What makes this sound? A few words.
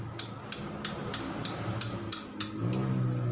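hammer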